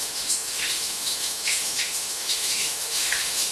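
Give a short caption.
Shower spray running steadily over a person's head and shoulders and splashing in a tiled shower stall, an even hiss of falling water.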